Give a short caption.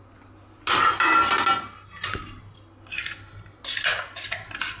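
Steel utensils scraping and clinking as thick dhokla batter is scraped out of a bowl into a greased steel plate: a quiet start with a faint hum.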